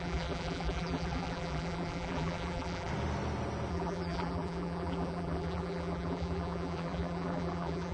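Truck engine running steadily under load as it tows a house on a trailer, a low drone with a throb that evens out about three seconds in, over a steady hiss. A few short, high chirps come every few seconds.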